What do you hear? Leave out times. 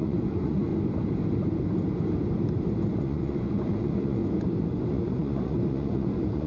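Steady low rumble of engines and airflow inside the cabin of a Boeing 737-800 on final approach, before touchdown.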